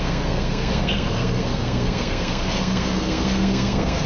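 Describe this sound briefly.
Canal passenger boat's engine running steadily at low revs while the boat is held at the pier: a continuous low rumble with no breaks.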